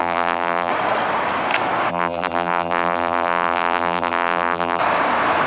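Steady background hiss with two small clicks, about one and a half and two and a half seconds in.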